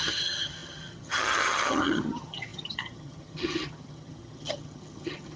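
A man chugging beer from a tall can: noisy breaths and slurping gulps, the loudest burst about one and a half seconds in, followed by a few small, quiet swallows.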